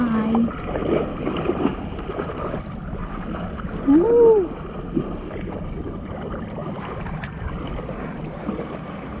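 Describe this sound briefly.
Shallow seawater sloshing and lapping around a person wading, with steady noise underneath.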